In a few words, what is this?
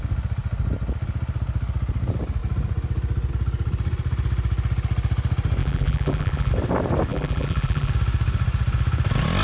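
motorcycle engine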